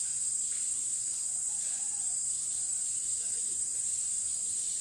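Steady, high-pitched drone of forest insects, unbroken throughout, with a few faint short calls lower in pitch.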